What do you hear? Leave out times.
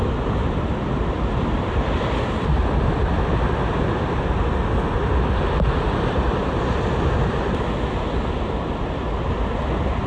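Ocean surf breaking and washing in along the shore, a steady rushing noise, with wind buffeting the microphone.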